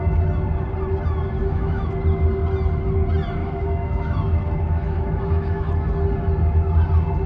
Tallinn, Hobujaama - concert and birds
tallinn, hobujaama, excited birds circle over an old building where norwegian composer maja ratkje is giving a high volume concert